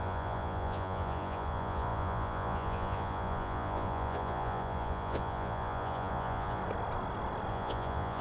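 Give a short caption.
A pheasant being skinned by hand: feathers and skin rustling and peeling from the breast, with a few faint clicks, over a steady hiss.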